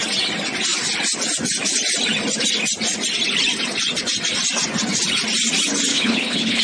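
Budgerigars screeching and chattering harshly without a break.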